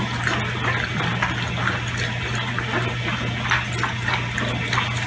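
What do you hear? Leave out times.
Greater Swiss Mountain Dog and her puppies padding about, making scattered light clicks and taps over a steady low hum.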